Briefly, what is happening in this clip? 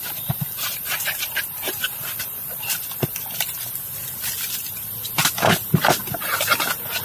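Hand-turned bamboo rice husking mill grinding rice grain as its upper drum is swung back and forth by a wooden pole.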